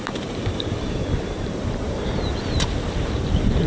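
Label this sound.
golf putt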